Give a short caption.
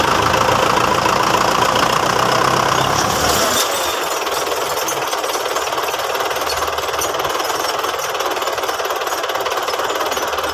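Belarus tractor's diesel engine running steadily under load while its rear wheel spins in the mud, the tractor stuck.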